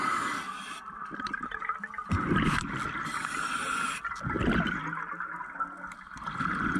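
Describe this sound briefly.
Scuba diver breathing through a regulator underwater.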